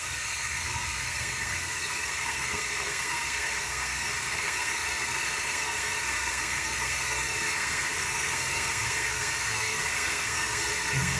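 Water coming to the boil in a stainless-steel electric kettle: a steady rushing hiss that slowly grows louder.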